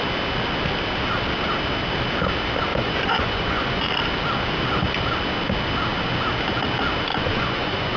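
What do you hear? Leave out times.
Scattered sharp clicks and knocks of gear being handled in a fishing boat, a dozen or so spread irregularly over a steady faint hum.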